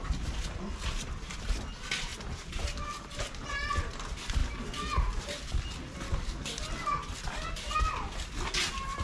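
Footsteps along a narrow paved alleyway, with several high-pitched gliding calls rising and falling in the middle stretch.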